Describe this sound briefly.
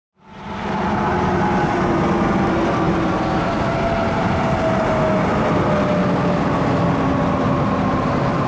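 Highway traffic going by close at hand.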